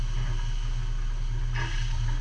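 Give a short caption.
Spindle of an Okuma GENOS M560V vertical machining center running at speed.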